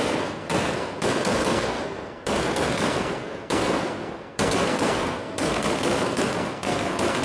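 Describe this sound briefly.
A chain of mascoli, small iron black-powder mortars set on the ground, going off in rapid succession.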